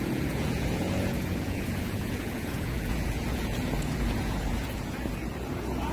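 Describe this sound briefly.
Market ambience: indistinct voices of people nearby over a steady background hiss and low hum.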